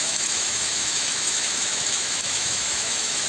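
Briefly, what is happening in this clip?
Heavy rain pouring steadily.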